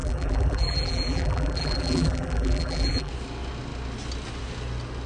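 Low rumble of a diesel pusher motorhome on the road, heard from inside. It is louder for about the first three seconds and then settles lower and steady. Three short high beeps sound during the first three seconds.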